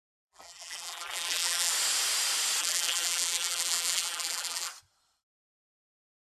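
A loud, steady hiss of steam that swells in over about a second, holds for roughly four seconds, and cuts off suddenly.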